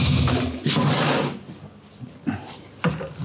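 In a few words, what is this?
tail lift motor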